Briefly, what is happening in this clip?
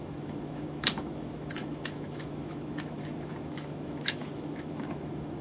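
Scattered clicks and taps of hand tools and a plastic wall switch being handled during wiring: pliers on wire and the switch plate being turned and set down.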